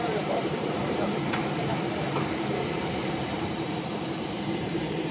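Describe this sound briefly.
Rotating-drum puffed-rice (muri) roasting machine running with a steady mechanical rumble and hum, puffed rice tumbling out through the mesh sieve at its outlet.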